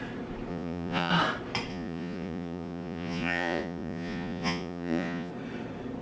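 Two loud breathy exhales of someone whose mouth is burning from very spicy noodles, with short clicks of a fork against a bowl in between.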